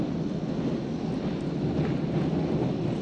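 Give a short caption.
Street traffic of trams and horse-drawn drays: a heavy, steady rumble of trams running on their rails.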